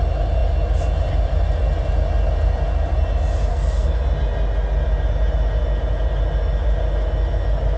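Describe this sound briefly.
Norfolk Southern diesel locomotives running close by with a heavy, steady low rumble and a constant engine drone as the train creeps past.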